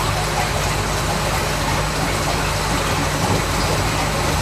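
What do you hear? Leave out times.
Aquarium water circulation: steady running water with a low, even pump hum.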